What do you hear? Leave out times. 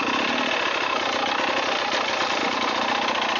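Beta 300RR two-stroke enduro motorcycle's engine running under way, its revs rising and falling.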